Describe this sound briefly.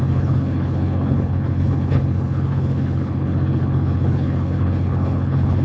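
Fishing boat's engine droning steadily with a low hum.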